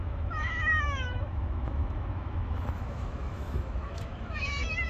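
Cat meowing twice: a drawn-out meow falling in pitch about half a second in, and a shorter one about four and a half seconds in, over a steady low rumble.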